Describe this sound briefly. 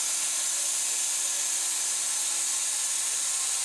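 Small electric band sawmill running steadily with a constant hum and a bright hiss.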